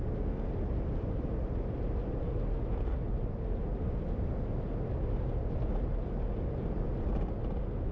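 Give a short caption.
A car driving at steady speed: a constant low rumble of tyres on the road and the engine, with no change in pace.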